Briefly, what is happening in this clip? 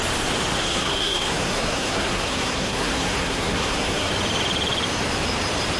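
Steady, even hiss of falling water.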